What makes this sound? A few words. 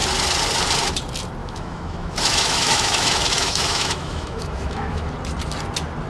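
money counter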